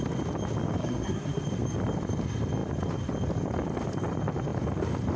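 Steady low rumble of a vehicle in motion along a rough road, with wind buffeting the microphone.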